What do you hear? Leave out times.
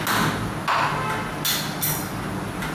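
Hammer tapping at the head of an aluminium window frame: a quick run of irregular, sharp metallic knocks.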